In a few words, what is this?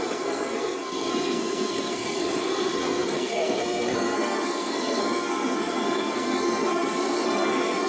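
handheld vacuum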